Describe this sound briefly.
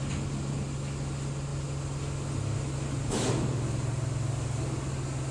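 A tipper truck's diesel engine running steadily at raised revs to drive the hydraulic hoist as the dump body tips.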